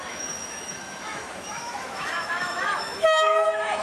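Diesel locomotive horn sounding one loud, steady blast of about a second near the end, as the train pulls into the platform. Before it, the waiting crowd's voices can be heard.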